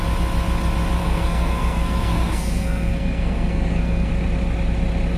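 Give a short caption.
Off-road 4x4's engine running steadily with a constant low drone and no revving.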